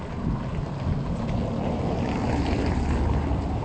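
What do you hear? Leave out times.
City street ambience heard while walking.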